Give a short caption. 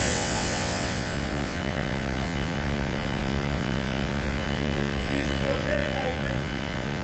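Fire engines idling in the street, a steady low engine rumble.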